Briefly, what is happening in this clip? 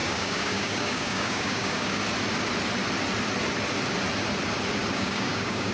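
Oil pipe inner-wall sand blasting machine running: a loud, steady rushing hiss that does not change.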